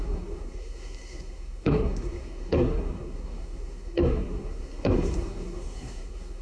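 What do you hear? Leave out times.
Aerial fireworks bursting overhead.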